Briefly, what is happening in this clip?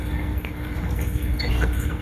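A cat eating dry kibble: faint, irregular crunches and small clicks.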